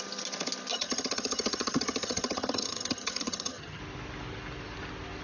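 Chef's knife rapidly chopping red chillies finely on a wooden chopping board, a quick even run of knocks on the board. The chopping stops a little over two and a half seconds in, leaving only a low steady background.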